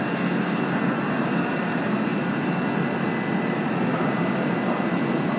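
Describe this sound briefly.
Steady low mechanical rumble with a few faint, steady high-pitched whines, from the coach bus and vehicle-elevator machinery running.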